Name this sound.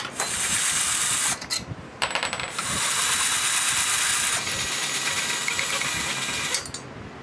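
power drill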